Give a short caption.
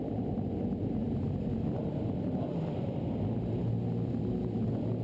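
Sport motorcycle engines running at low speed, their pitch rising and falling with the throttle, in a concrete parking garage.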